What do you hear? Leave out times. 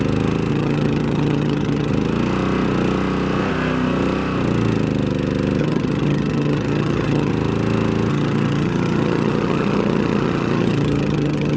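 Mud Buddy surface-drive mud motor running under load as it pushes a canoe through shallow, weedy water.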